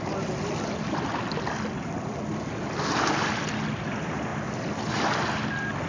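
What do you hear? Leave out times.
Boat engines running with a steady low hum over water and wind noise.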